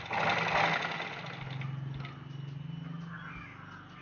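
Black cast-iron sewing machine stitching fabric at speed: a loud, fast rattle of needle strokes for about the first second, then a steadier, lower running hum.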